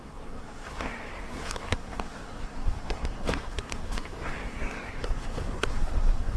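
Honeybees humming steadily around an open Carniolan hive, with several sharp clicks and knocks as wooden frames and a metal hive tool are worked in the box.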